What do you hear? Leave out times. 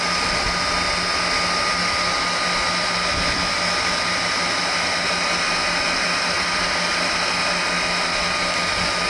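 A standing black MRCE Dispolok electric locomotive running its cooling blowers and electrics: a steady whirring hum with constant whining tones.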